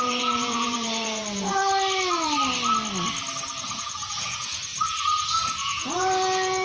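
Angry tomcats yowling at each other in a standoff: long, drawn-out howls that slide down in pitch, one running straight into the next, then a pause of a few seconds before another howl starts near the end. It is the threat call of male cats squaring off over territory.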